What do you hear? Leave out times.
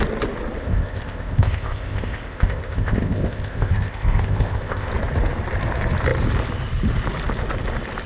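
Wind rumbling on the microphone and the rough, steady noise of a mountain bike's tyres and frame running fast over a dirt trail, with a few brief lulls.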